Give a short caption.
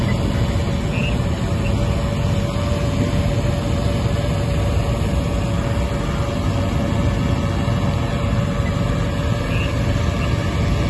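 Multirotor agricultural spray drone's propellers humming steadily in flight, a few steady tones over a low rumble.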